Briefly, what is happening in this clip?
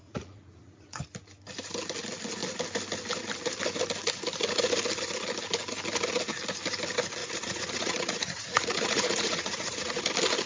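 Wire whisk beating thick cake batter in a stainless steel bowl.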